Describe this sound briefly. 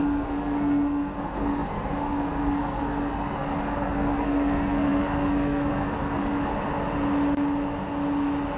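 TGV Atlantique high-speed trainset rolling slowly into the station past the platform: a loud, steady rumble with a constant humming tone.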